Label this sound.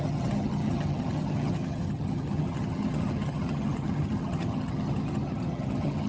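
truck engine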